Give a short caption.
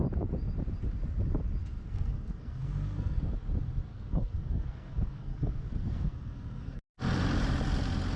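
A heavy truck's diesel engine running, heard in two outdoor shots.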